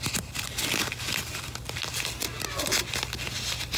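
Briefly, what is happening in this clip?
Packaging crinkling and rustling as gift items are handled, a run of irregular small crackles and clicks.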